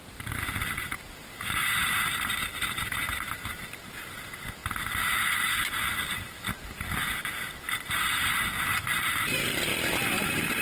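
Several trials motorcycle engines running and being blipped nearby, the sound swelling and dropping back several times and growing busier and louder near the end.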